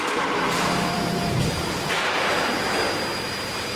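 CNC router spindle running with a steady high whine, its bit cutting through MDF with a continuous rushing hiss that grows louder about two seconds in.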